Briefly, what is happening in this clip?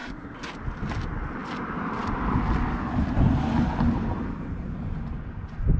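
Wind buffeting the microphone, with footsteps and small clicks on dirt.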